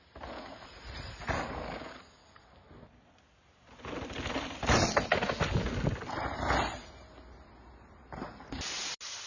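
Mountain bike tyres skidding and tearing through loose dirt on berm turns, heard as two rushes of gritty noise, the longer one about four and a half to six and a half seconds in.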